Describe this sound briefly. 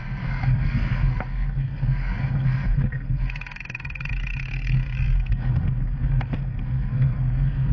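Steady rumble and rattle of a mountain bike rolling over a rough gravel forest trail, picked up by a camera mounted on the bike, with frequent small clicks and knocks.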